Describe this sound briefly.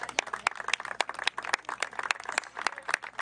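A small group of people applauding, with individual hand claps distinct.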